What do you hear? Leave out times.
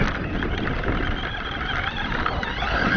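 Traxxas Stampede VXL RC monster truck's brushless electric motor and gear drive whining, picked up by a camera on board, over heavy wind and ground rumble.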